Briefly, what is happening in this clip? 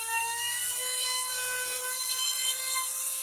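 Small laminate trim router with a half-round (roundover) bit running at full speed with a steady whine.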